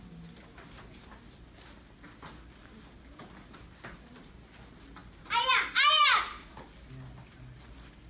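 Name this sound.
children shouting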